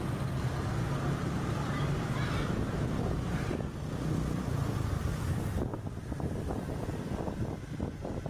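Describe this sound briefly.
Motorbike engines and street traffic close by, heard from a moving bicycle, with a steady low engine hum.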